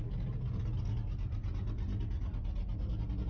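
Car engine running steadily and loudly, with a rapid pulsing exhaust beat.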